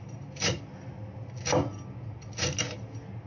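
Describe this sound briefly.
Cleaver chopping lemongrass on a thick wooden chopping board.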